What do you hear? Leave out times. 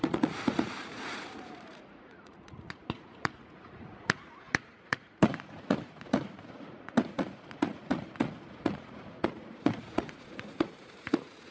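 Aerial fireworks bursting overhead.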